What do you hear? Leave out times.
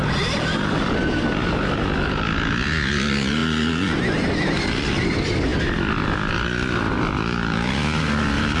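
Stark Varg electric motocross bike being ridden on a dirt track: a high motor whine that rises and falls with the throttle, under wind and drivetrain noise.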